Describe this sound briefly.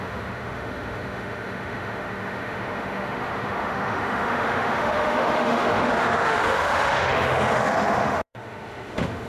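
A vehicle driving past on the street.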